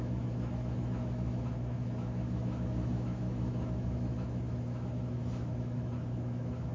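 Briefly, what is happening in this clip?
Brastemp BWK14 14 kg top-load washing machine in its spin cycle, the drum of wet towels turning fast: a steady, even motor hum with a low droning tone.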